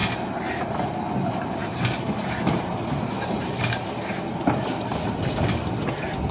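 Bagnall steam locomotive 'Sybil', not in steam and being pushed slowly along the track, with its newly fitted coupling and connecting rods and cylinder pistons working as the wheels turn: a low rolling rumble with repeated knocks and clicks, about two a second.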